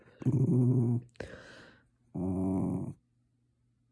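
A cocker spaniel growling in two low, steady grumbles under a second each, with a short breathy huff between them.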